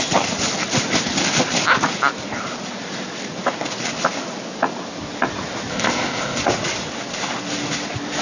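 A dog digging and nosing through fresh snow: faint crunching and scuffling, with one sharper snap about two seconds in, then single short crunches about every half second.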